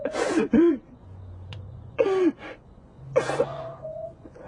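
A man crying: breathy, gasping sobs with a whimpering voice, coming in about four short bursts.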